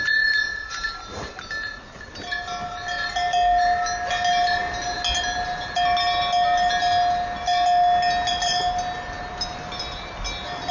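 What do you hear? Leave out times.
Cowbells on grazing cows clanking and ringing irregularly as the cows move their heads.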